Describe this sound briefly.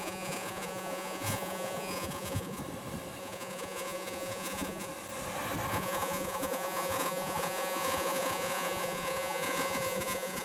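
Yellow-striped Chuo-Sobu local electric commuter train running on its inverter-driven motors, with gliding electric motor tones and wheels running on the rails.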